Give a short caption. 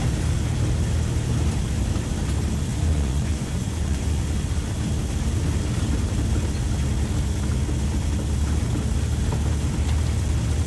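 Mitsubishi L300 pickup engine running steadily while driving loaded, heard from inside the cab, with a constant low rumble.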